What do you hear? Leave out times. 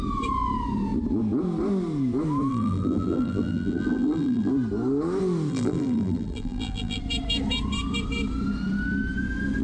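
Kawasaki Z800 inline-four engine heard from the rider's seat, its pitch swinging up and down with quick throttle changes in slow traffic.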